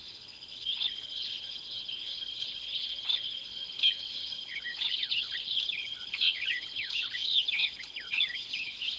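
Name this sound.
birds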